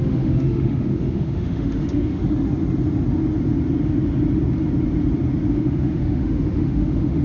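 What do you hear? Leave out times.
Airliner cabin noise: the steady low rumble of the engines and rushing air, heard from a passenger seat on approach.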